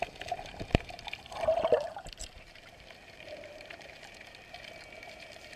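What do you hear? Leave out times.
Muffled underwater sound picked up by a submerged action camera: a steady wash of water with a faint steady hum and scattered clicks.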